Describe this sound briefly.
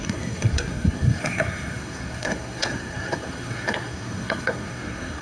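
Ratchet wrench clicking as it loosens the nut on a car's negative battery terminal clamp.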